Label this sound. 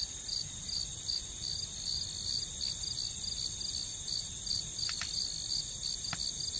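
crickets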